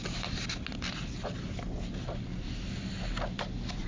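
A picture book's paper page being turned and smoothed flat by hand: faint rustling and sliding, with two sharp little taps in the first second.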